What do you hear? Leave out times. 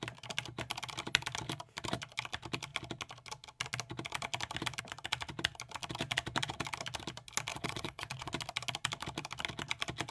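Corsair K95 RGB Platinum XT mechanical gaming keyboard being typed on fast with both hands.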